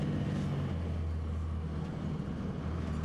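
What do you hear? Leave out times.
Cummins ISC diesel engine of a 2002 Blue Bird CS transit bus, heard from inside the bus while driving. The engine note changes pitch in steps several times as the Allison B400R automatic transmission shifts.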